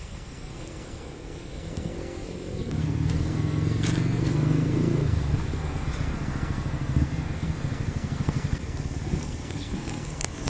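Street traffic: a motor vehicle's engine running close by, growing louder about two seconds in and easing off near the end, over road and wind noise.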